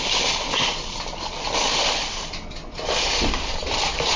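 Dry corn muffin mix pouring out of a cardboard box into a glass mixing bowl, with soft rustling and scraping of the box as it is shaken.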